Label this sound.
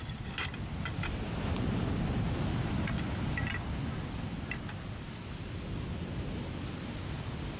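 wind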